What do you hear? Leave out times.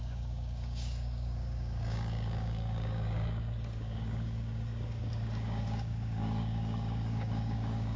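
Heavy diesel engines of a dump truck and a bulldozer running.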